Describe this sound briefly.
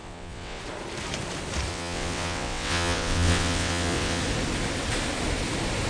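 Ocean surf breaking and washing up the beach, swelling and fading in long surges, with wind on the microphone.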